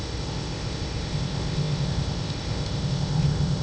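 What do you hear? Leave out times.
White farm tractor's engine running steadily as it pulls a small square hay baler.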